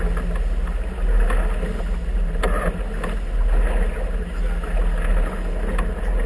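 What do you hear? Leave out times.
Motor launch under way, its engine giving a steady low drone, with water splashing irregularly against the inflatable hull and wind on the microphone.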